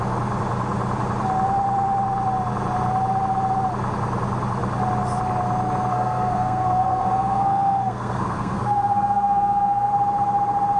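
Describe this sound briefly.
Piper PA-46 Malibu's piston engine idling while the aircraft taxis, heard from inside the cockpit.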